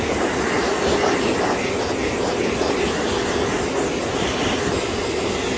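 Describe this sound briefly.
Handheld hairdryer running steadily.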